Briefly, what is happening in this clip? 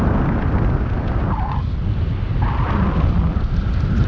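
Wind rushing past a paraglider in flight and buffeting the camera microphone: a loud, unsteady low rumble.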